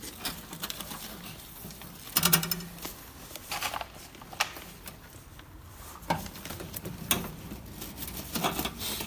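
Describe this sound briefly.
Handling noises of a wiring loom being fed through a car door's grommet and inner panel: intermittent rustling and scraping.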